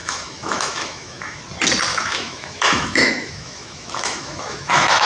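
Footsteps scuffing and crunching on a gritty concrete floor, an uneven string of short scrapes and taps about a step a second, the loudest near the end.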